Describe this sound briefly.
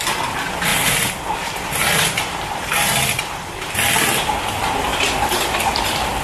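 Heavy rain with hail.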